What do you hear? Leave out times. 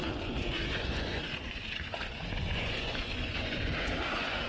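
Mountain bike rolling fast down a dirt trail: continuous tyre noise and rattle, with wind rumbling on the microphone.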